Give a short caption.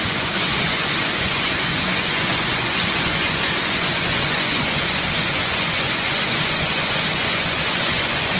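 Steady rain, an even hiss of falling water with no single drops standing out.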